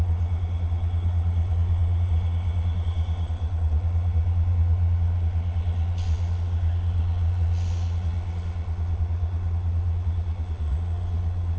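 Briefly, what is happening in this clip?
Diesel freight locomotive approaching.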